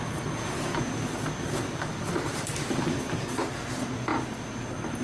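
Hands pressing crumbly, buttery pastry dough into an aluminium pie pan: soft rubbing with a few light, irregular taps, one a little sharper about four seconds in.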